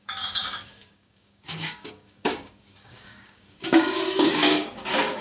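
Metal cooking pots and lids clanking and scraping as they are handled, in a few separate knocks followed by a louder, longer run of clatter with some ringing near the end.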